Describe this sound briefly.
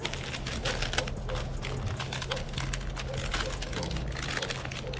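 Paper packets rustling and crinkling as they are opened and loose makhorka tobacco is shaken out onto a sheet of newspaper, with many small crackles and taps. A steady low hum runs underneath.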